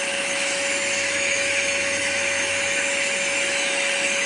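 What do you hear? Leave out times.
Grinding spindle and shop-vac dust extraction running steadily while a grinding wheel grinds the neck relief on a carbide end mill, with a steady hum under a hiss.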